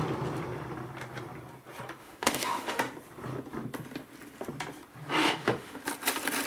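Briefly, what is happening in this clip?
Hard plastic box-shaped popcorn bucket being handled: its hinged lid flaps and side door opened and moved, giving irregular plastic clicks and knocks with stretches of scraping and rubbing.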